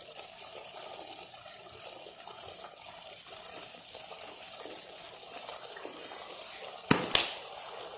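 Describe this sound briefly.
Pot of chicken and white-bean stew in tomato sauce simmering, a faint steady hiss broken by a few short, sharp pops and knocks.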